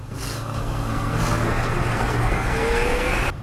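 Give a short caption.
Zero FXE electric motorcycle accelerating hard, its motor whine rising steadily in pitch over heavy wind noise on the rider's microphone.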